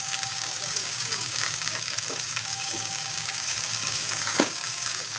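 Chicken feet sizzling in a stainless steel pot on the stove: a steady hiss with many small crackles. One sharp knock about four seconds in.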